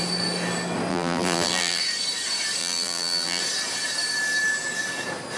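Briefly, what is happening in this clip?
Passenger coaches rolling past at close range, a steady rumble of wheels on rail with thin high squeals from the wheels that come and go.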